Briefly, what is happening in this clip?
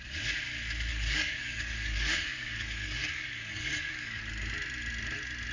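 Polaris Pro X 600 snowmobile's two-stroke engine revving up and down over and over as the sled is thrown into drifts.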